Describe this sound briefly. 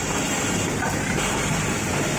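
Automatic servo-motor screwdriver machine running, its motors whirring as it drives screws into a heat sink.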